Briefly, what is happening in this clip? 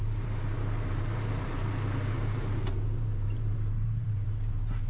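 A truck engine running steadily with a low hum.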